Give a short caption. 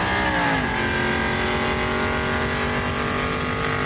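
Modified V8 pickup engines at full throttle in a roll race from 60 mph.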